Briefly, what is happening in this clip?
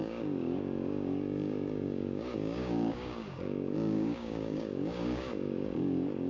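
Yamaha WR-F enduro dirt bike's single-cylinder four-stroke engine being ridden.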